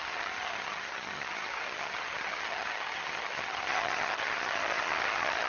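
Large audience applauding steadily, growing a little louder about three and a half seconds in.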